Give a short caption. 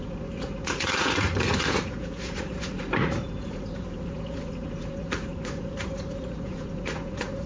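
A deck of tarot cards shuffled by hand.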